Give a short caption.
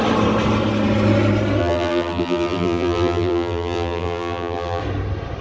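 Light propeller plane taking off and climbing overhead.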